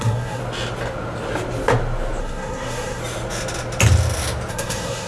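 A sharp click about one and a half seconds in and a heavier knock about three and a half seconds in, from things handled at a desk, over a steady low electrical hum.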